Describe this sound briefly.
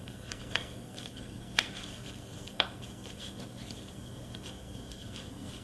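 Paper wrapper being handled, pressed and folded by hand: soft rustles with a scatter of light clicks and taps, over a faint steady hum.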